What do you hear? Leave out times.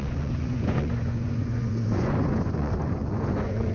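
Kawasaki Ninja ZX-6R sportbike's inline-four engine running at part throttle while riding, with wind buffeting the microphone.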